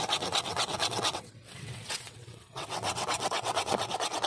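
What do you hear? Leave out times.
A hand saw cutting through wood in long bouts of rapid strokes, stopping briefly a few times.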